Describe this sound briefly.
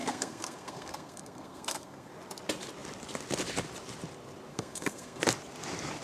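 Irregular knocks, clicks and rustles of handling close to the microphone.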